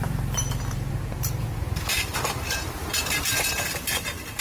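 Hard metallic clinks and knocks of metal parts being handled, coming in quick clusters over the second half, over a low steady hum that fades out about two seconds in.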